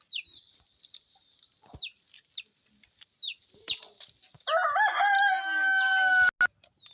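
Rooster crowing once, about four and a half seconds in, a long held call lasting nearly two seconds. Before it come short, high, falling chirps from small birds.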